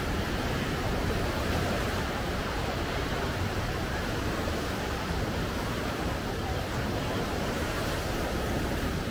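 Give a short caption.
Small sea waves washing onto a sandy beach: a steady, unbroken rush of surf, with some wind on the microphone.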